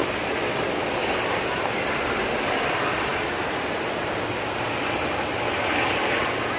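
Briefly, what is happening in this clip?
Boeing 737-800 airliner's CFM56 jet engines running at low approach power as it comes in to land.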